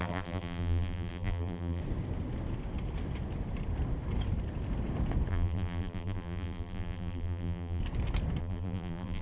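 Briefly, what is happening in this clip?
Downhill mountain bike descending a rocky dirt trail at speed, heard from a helmet camera: wind on the microphone with the tyres on dirt and stones and the bike rattling at every bump.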